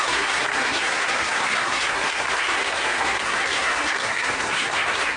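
Audience applauding steadily, a dense, even clapping that begins just before and fades shortly after.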